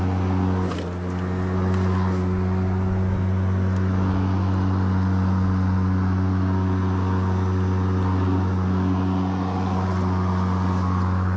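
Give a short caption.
EGO 56V Select Cut cordless lawn mower running while mowing.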